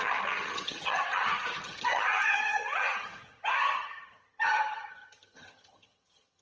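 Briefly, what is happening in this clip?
Two corgis barking and yapping at each other in a run of sharp outbursts as they squabble over their food bowls.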